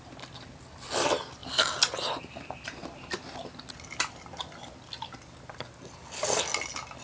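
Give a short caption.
Two people biting into and chewing slices of watermelon close to a lapel microphone.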